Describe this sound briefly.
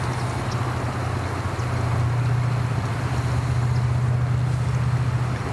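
Suzuki outboard motor on a small fishing skiff running with a steady low hum.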